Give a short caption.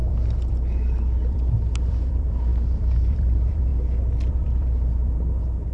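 Fishing boat's engine running with a steady low rumble, with a few sharp clicks over it.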